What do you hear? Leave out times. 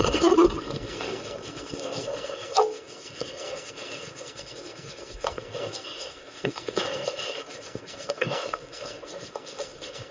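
Hand-tool work on a motorcycle's plastic airbox and fairing: scattered clicks, knocks and scrapes of a screwdriver and socket tools against plastic and metal.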